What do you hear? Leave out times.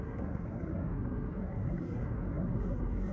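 Steady road noise of a car driving at speed, heard from inside the cabin: a low rumble of tyres and engine.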